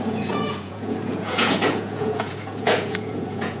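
Hands pinning a welt onto denim fabric: soft fabric rustling with a few short clicks and taps, over a low steady hum.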